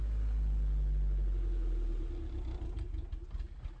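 Suzuki Samurai's carbureted 1.3-litre four-cylinder engine running just after a cold start, loud at first and then settling quieter after about two seconds. It caught on the key without choke or pumping the gas, which the owner puts down to the HHO gas fed into the carburetor.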